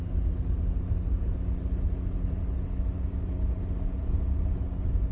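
Engine of a three-wheeled motorcycle running at a steady cruise with an unchanging tone, under a heavy low rumble of wind on the helmet-mounted microphone.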